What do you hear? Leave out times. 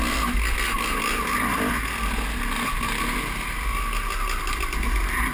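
Honda CR250 two-stroke dirt-bike engine working up a rough trail.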